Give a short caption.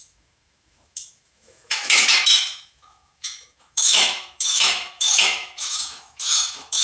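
Hand ratchet with a 9/16 socket clicking in quick bursts of back-strokes, with pauses between, as it runs a 3/8 lock nut onto a lower control arm bump stop bolt.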